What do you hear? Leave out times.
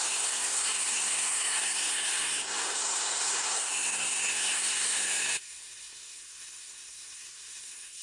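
Angle grinder with a cutting disc cutting through leaf-spring steel.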